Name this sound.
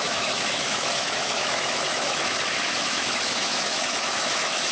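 aircraft engine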